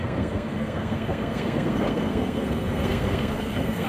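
West Midlands Metro tram running along a city street, a steady vehicle noise over general street sound.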